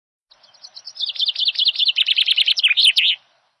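Weaver bird chattering: a rapid run of high, chirps that starts about half a second in, grows louder, and stops shortly before the end.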